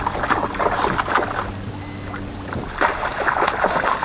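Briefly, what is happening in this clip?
Bass splashing and thrashing at the water's surface, hooked on a jigger pole's short line beside the boat. The splashing comes in repeated bursts.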